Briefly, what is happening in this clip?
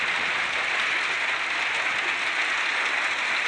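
Hailstorm: hailstones about 1.5 to 2.5 cm across falling thickly with rain onto ground and grass, a dense steady patter of countless small impacts.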